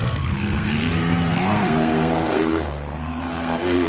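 Motocross bike engine revving hard as the bike races past close by, its pitch rising and falling with the throttle and gear changes. It is loudest near the end, as it passes nearest.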